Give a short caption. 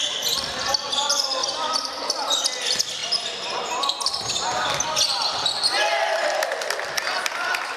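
Basketball game in a large sports hall: players' voices and shouts echoing, with a basketball bouncing on the court floor and short sharp knocks and squeaks of play.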